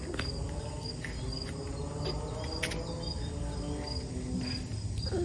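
Crickets chirping in a high, even pulse that repeats a few times a second. There are a few soft knocks, and a toddler makes a short falling vocal sound near the end.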